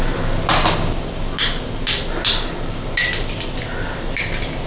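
A spoon clinking against small glass bowls while salt and butter are spooned out: about six sharp clicks, some with a short ring.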